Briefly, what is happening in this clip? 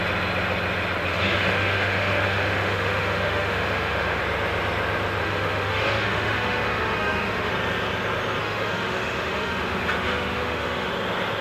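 KE65 diesel locomotive engine running steadily at low revs.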